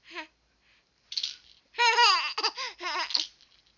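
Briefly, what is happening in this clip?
A young child laughing and babbling in short, high-pitched bursts, with brief pauses between them.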